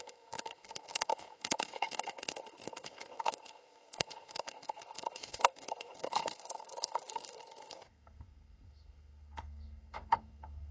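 Close handling noise of small parts: rapid clicks and rustles as wires and connectors are fitted and a screwdriver works on screws on a circuit board. It stops abruptly about seven and a half seconds in, leaving only a few faint clicks over a low hum.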